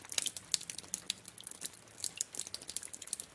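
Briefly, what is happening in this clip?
Water dripping.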